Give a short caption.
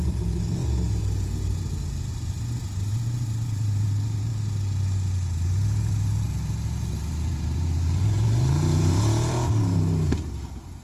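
Off-road competition 4WD's engine running steadily.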